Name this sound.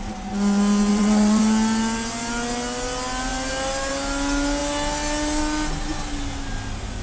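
race car engine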